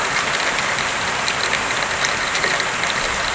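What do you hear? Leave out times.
Heavy rain falling steadily: an even hiss with scattered sharp ticks of single drops.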